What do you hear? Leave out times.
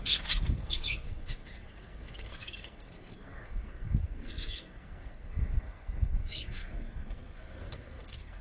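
Pet budgerigars chirping and chattering in scattered short high-pitched bursts, with occasional wing flapping.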